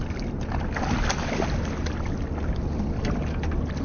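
Water splashing and lapping at the side of a small open boat as a hooked bass is hauled out by hand, with short knocks and a steady rush of wind and sea.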